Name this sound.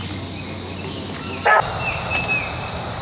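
dog chain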